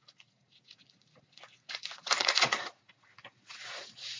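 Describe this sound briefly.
Rustling and crinkling of plastic packaging as a beer can is unwrapped by hand. It comes in several bursts.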